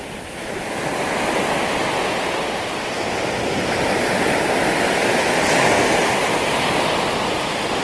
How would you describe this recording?
sound of the waves, At the seaside, Beach, Zoom H2n MS+XY